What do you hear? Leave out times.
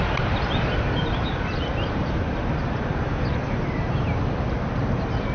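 Airbus A320neo's Pratt & Whitney PW1100G geared turbofan engines at takeoff power: a steady low rumble as the jet rolls, lifts off and climbs away.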